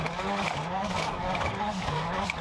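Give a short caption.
Seat Ibiza 16-valve turbo stock car engine heard from inside the stripped cabin, revs rising and falling again and again as the driver works the throttle through the corners, over a steady rush of tyre and dirt noise.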